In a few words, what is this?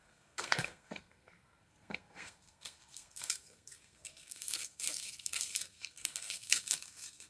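packaging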